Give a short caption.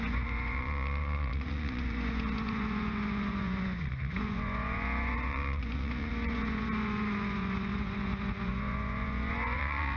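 Open-cockpit race car's engine heard from the driver's seat, driven at speed on track.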